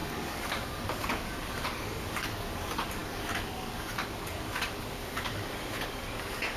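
Light, evenly spaced ticking, about three ticks every two seconds, over the low steady hum of a moving ship.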